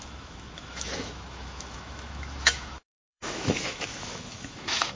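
Campfire embers crackling and hissing faintly, with a few sharp pops, one of them loud near the middle. The sound drops out briefly about three seconds in, then comes back with busier crackling and rustling.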